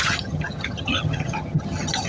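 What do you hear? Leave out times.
Shallow floodwater splashing and sloshing around a wooden boat as people step off it and wade.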